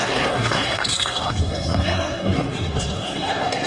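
A basketball being dribbled on an indoor court floor, repeated sharp bounces, with players' voices calling out on the court.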